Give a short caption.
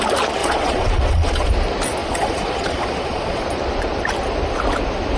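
Shallow river flowing steadily.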